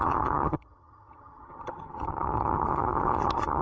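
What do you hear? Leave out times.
Underwater ambience picked up by the camera: a steady rushing hiss with scattered sharp clicks.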